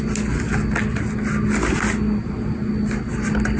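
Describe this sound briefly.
Handling of a woven polypropylene-band basket: scattered clicks and scratchy rustles as the stiff plastic strips and braided handles are moved and pressed, over a steady low hum.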